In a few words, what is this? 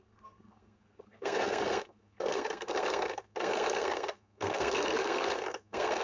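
sewing machine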